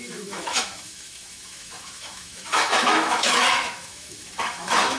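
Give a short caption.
Chana dal frying in ghee in a kadhai.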